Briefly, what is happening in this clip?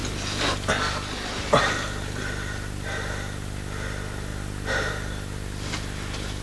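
Scuffing, scraping and knocks of someone crawling through a tight rock passage while handling a camcorder, over a steady electrical hum.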